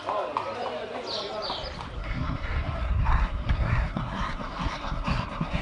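Racehorse's hooves clip-clopping on a paved stable aisle as it is led at a walk, with faint voices in the background.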